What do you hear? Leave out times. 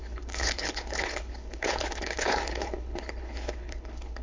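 Foil wrapper of a 2007 Topps football card pack crinkling and tearing as it is pulled open by hand.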